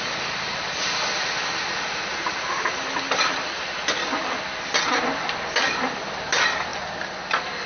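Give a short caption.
Offal skewers sizzling on a flat iron griddle, with sharp irregular clacks and scrapes of metal tongs and a spatula on the hot plate as the skewers are turned and pushed about.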